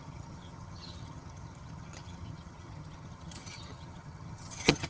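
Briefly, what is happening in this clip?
Fillet knife slicing a redfish fillet off the frame.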